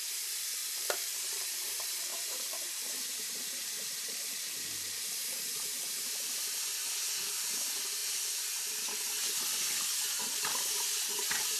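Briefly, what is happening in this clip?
Tap water running steadily into a bathroom sink, with a few small splashes or knocks along the way.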